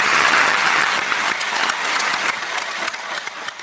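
Audience applauding, the clapping thinning and dying away toward the end.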